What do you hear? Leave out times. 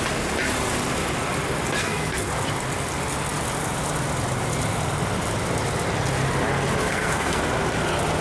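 Bánh xèo frying in hot oil in large steel woks over open fire: a steady, loud sizzle with shrimp and pork in the oil.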